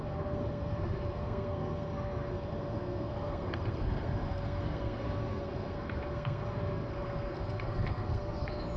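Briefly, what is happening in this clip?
Bicycle riding along a paved path: a steady low rumble of wind and rolling, with a whine held at one pitch throughout and a few light clicks.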